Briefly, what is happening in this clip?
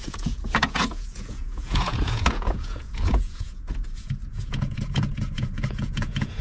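Irregular scraping, clicking and knocking of hand-tool work on a pickup truck's windshield area.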